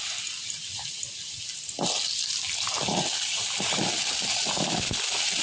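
Cubes of raw papaya sizzling in hot oil in a kadai. The sizzle grows louder about one and a half seconds in as more pieces are tipped in from a bowl, with soft knocks of pieces landing and one sharp click near the end.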